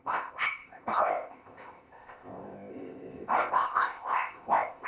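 Small dogs barking in sharp yaps: a few scattered barks in the first second and a half, then a quick run of about six barks from about three and a half seconds in.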